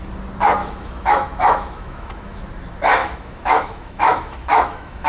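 A dog barking, about eight short barks coming singly and in pairs.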